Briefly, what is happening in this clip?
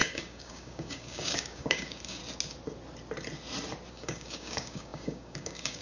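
Wooden spoon stirring diced apricots and sugar in a glass quart mason jar: irregular scrapes and knocks of the spoon against the glass.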